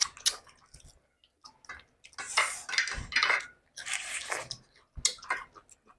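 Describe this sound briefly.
Wet eating sounds of people biting into and sucking juicy pomelo segments and chewing the pulp, in irregular bursts of clicks and smacks.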